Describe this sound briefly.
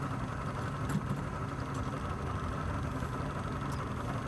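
Boat engine idling steadily, an even low drone that holds without change.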